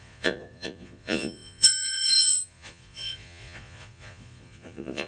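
A steel wrench clinking against the rear shock's top nut, then striking metal sharply about two seconds in, ringing for nearly a second.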